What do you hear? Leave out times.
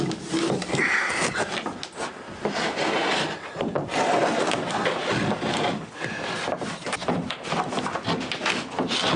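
A large home-built boat deck hatch lid being handled and set onto the bow deck, with repeated knocks and scraping rubs as it is shifted into place.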